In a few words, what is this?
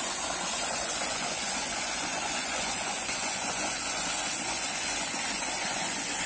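fountain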